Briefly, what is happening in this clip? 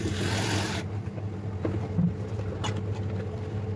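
Washing up at a kitchen sink: glasses and cups clink sharply and repeatedly against each other and the counter.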